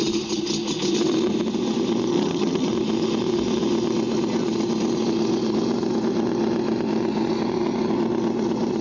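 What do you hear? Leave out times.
Engine-sound simulator played loud through a large speaker (a 'boomer') fitted in an electric RC trophy truck, switched on and giving a steady, deep engine note.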